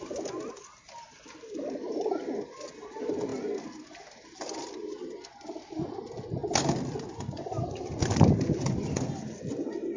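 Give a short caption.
Domestic pigeons cooing in a loft, a run of low pulsing coos.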